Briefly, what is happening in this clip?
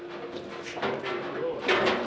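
Table football in play: several sharp knocks of the hard ball being struck by the rod figures and hitting the table, as a goal is scored.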